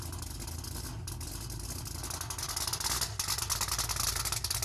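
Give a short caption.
Cadillac CTS-V's V8 running at a steady cold-start idle through Valvetronic valved mufflers. With the valves open it has a deep rumble with a raspy top.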